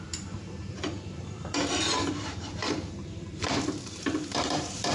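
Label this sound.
spatula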